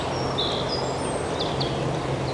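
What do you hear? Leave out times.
Wild boar grunting low and almost without pause as they forage.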